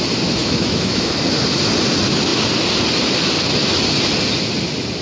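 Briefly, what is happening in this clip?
Surf washing onto a sandy beach.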